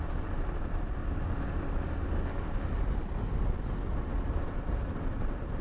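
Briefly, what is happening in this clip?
Motorcycle riding noise: a steady, unchanging low rumble of the bike and the road.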